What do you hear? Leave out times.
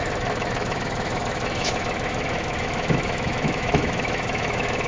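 Skoda Fabia 1.2 HTP three-cylinder petrol engine idling steadily. For the first two-thirds it is mixed with heavy rumble and knocks from the phone being handled.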